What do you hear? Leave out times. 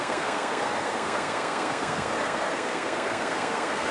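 Steady, even rushing of a mountain stream's flowing water.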